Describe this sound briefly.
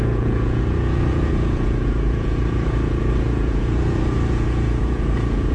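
Yamaha Kodiak ATV's single-cylinder four-stroke engine running under way, its pitch rising and falling as the throttle changes.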